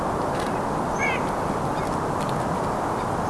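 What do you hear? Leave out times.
Steady hiss of wind, with a few faint, short bird chirps.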